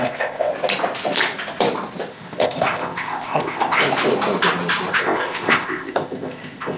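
Backgammon dice rolled onto the board and checkers moved by hand: a scatter of sharp clicks and clacks, over a murmur of voices in the room.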